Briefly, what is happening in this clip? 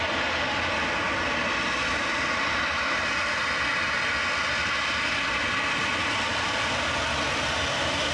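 Boeing 737-800's CFM56-7B turbofan engines running as the jet taxis close past: a steady, loud jet whine with several high tones.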